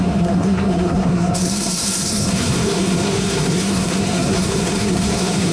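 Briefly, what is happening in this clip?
WDM2A diesel-electric locomotive heard from inside its cab: the ALCO 251 V16 diesel engine drones steadily under the noise of the train on the rails.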